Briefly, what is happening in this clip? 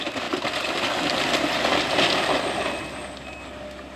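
Building wall and roof crashing down under a long-reach demolition excavator.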